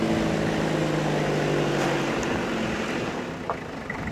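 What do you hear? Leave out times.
A motor vehicle's engine running steadily, its sound slowly fading away.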